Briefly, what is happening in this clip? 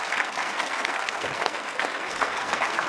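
Audience of schoolchildren applauding, many hands clapping steadily.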